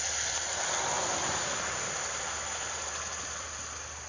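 Mango pulp sizzling loudly as it is poured into hot oil in a kadai. The sizzle starts suddenly as the pulp hits the pan and slowly dies down.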